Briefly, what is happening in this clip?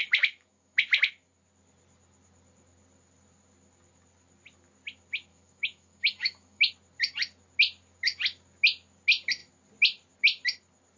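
Quail calling in short, sharp, repeated notes: a quick run of a dozen notes that grows louder.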